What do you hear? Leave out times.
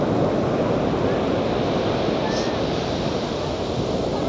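Ocean surf breaking and washing up the beach.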